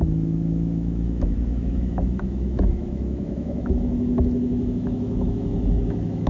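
A boat engine drones steadily as several held low tones, which shift in pitch about three and a half seconds in, over a low rumble of wind on the microphone. Faint ticks come now and then.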